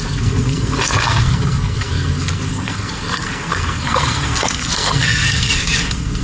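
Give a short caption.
Small splashes and water sloshing from a hooked chub being played near the river's surface, heard as scattered short clicks and splashes over a steady low rumble.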